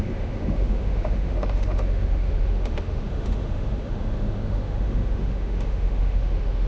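A motor vehicle on the move: a steady low road rumble with a few faint ticks.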